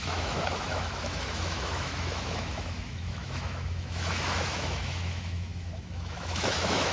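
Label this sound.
waves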